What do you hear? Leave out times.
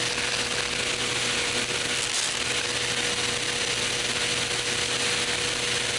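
Avid light aircraft's engine and propeller running at a steady, even drone in flight, with wind rushing over the outside microphone.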